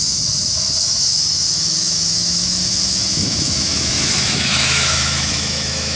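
2013 Yamaha R1's crossplane inline-four, without the exhaust baffle kit fitted, running as the sportbike rides up, passes close and pulls away. Its pitch drops about halfway through as it goes by.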